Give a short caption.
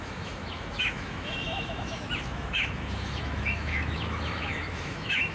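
Small birds calling over a low, steady background rumble.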